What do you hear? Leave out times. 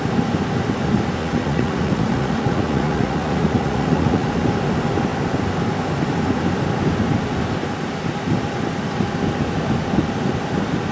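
Steady road noise inside a moving car's cabin: a low, even rumble of tyres and engine with a faint steady hum above it.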